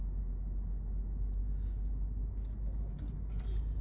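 Steady low rumble of a moving car heard from inside the cabin, with a few brief rustles and scuffs, most of them near the end.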